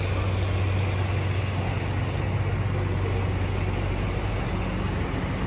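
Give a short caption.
Street traffic with a city bus's engine running close by, a steady low drone, over a constant wash of car and traffic noise.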